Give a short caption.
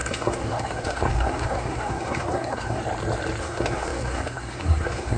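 Milk custard bubbling as it thickens in a stainless steel saucepan while a wooden spoon stirs it.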